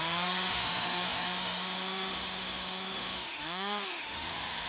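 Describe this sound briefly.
Chainsaw cutting through a felled tree.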